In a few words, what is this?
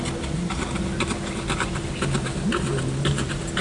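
horse hooves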